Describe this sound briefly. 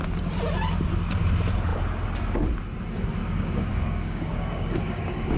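Chevrolet pickup truck's engine idling steadily.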